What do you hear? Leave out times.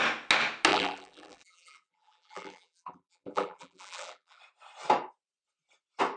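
Mortise chisel being driven into a wooden beam by a wooden mallet.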